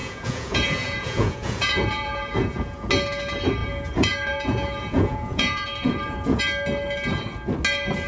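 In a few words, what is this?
locomotive bell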